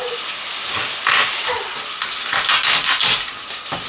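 Knife cutting through a salmon frame onto a wooden chopping board: a series of sharp knocks, more of them in the second half, over a faint sizzle of butter in a frying pan.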